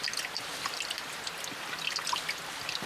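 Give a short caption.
Steady rush of a forest stream, with a few footsteps on rock.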